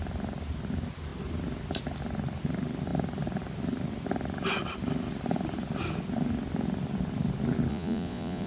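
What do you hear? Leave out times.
Four-month-old Ragdoll kitten purring steadily and quietly while held, with a few sharp snips of a pet nail clipper cutting its claws.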